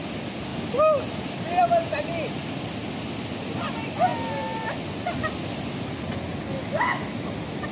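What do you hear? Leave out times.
Steady rush of a shallow rocky stream below a waterfall.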